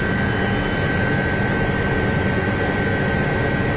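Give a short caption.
Alouette III (IAR-316B) helicopter in flight, heard inside the cockpit. A steady high turbine whine from its Turboméca Artouste turboshaft sits over a constant low rumble from the rotor and drivetrain.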